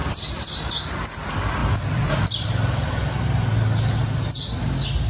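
Small birds chirping: a series of short, high chirps at irregular intervals over a steady low hum.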